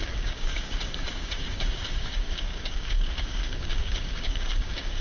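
Hooves of harness-racing trotters beating on a dirt track in a steady, quick run of clip-clops, heard from the sulky behind the horse, over a steady low rumble.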